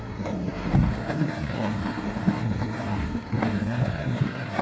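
A hooked pike splashing at the surface beside the boat, under an uneven low rumble of wind on the microphone, with scattered small ticks and knocks.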